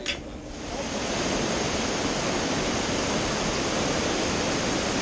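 Fast mountain river running over rocks in white water: a loud, steady rush that starts about half a second in.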